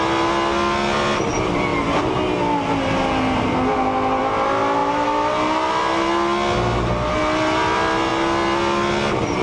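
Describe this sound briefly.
Lamborghini Huracán Super Trofeo's 5.2-litre V10, heard from inside the cockpit, running flat out at a steady high pitch.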